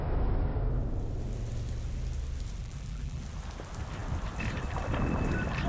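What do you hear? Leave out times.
Heavy rain pouring onto a lake, a steady hiss.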